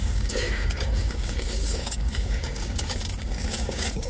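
Eating a burger held in a paper wrapper: faint crinkles of the wrapper and scattered small clicks of biting and chewing, over a steady low rumble.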